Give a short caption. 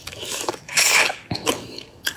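Langoustine shells cracked and peeled by hand, mixed with crunchy chewing.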